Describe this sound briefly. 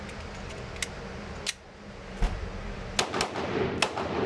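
Handgun shots on an indoor shooting range.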